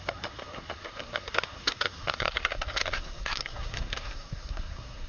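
Plastic sachet of flour crinkling and crackling as it is shaken and squeezed empty over a stainless steel bowl, a dense run of crisp clicks that thins out near the end.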